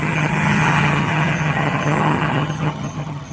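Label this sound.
cricket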